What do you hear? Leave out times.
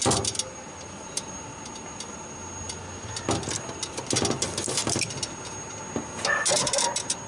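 Small metal parts and hand tools being handled: several short bursts of clinking and rattling.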